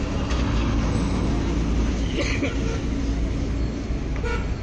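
Road traffic rumbling steadily, with a single sharp knock about two and a half seconds in.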